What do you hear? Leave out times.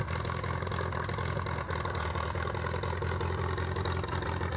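Farmall M tractor's International 4.1L four-cylinder gasoline engine idling steadily at an even speed.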